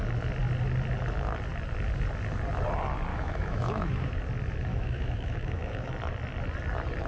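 Steady low rumble of a Onewheel rolling over stone paving, with faint voices of passers-by.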